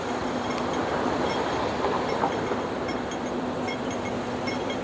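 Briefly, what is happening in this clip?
Busy city street traffic.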